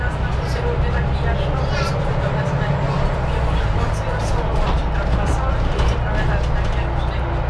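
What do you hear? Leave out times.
Inside a moving Mercedes-Benz Citaro city bus.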